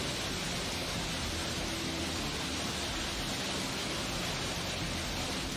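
Large waterfall: a loud, steady rush of falling water crashing onto rocks.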